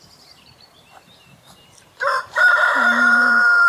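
A rooster crows once, starting about two seconds in: a short opening note, then a long, loud held call that begins to drop in pitch at the end.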